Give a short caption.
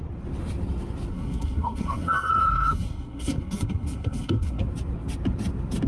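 A man whistling short phrases.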